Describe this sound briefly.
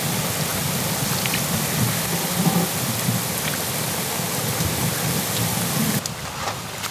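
Rose cookie (achu murukku) batter deep-frying in a large wok of hot oil.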